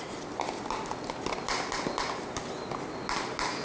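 Metal spoon clinking against a plastic cup and a stainless steel mixing bowl as an egg yolk is scraped out into the dough: a dozen or so irregular light clinks, some ringing briefly.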